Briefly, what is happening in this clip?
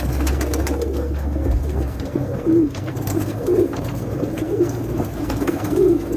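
A flock of Pakistani high flyer pigeons cooing continuously, many birds' coos overlapping into one unbroken warble, with a few short sharp ticks scattered through.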